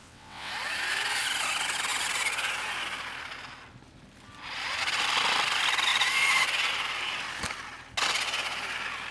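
Battery-powered 40-volt pole saw running in three spells of a few seconds each, its chain cutting through small tree limbs. A short knock comes near the last spell.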